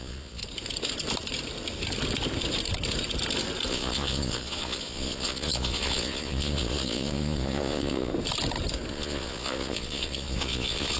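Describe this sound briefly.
Mountain bike clattering down a rough dirt downhill trail: tyres rumbling over loose dirt, with frequent sharp knocks and rattles from the bike over bumps.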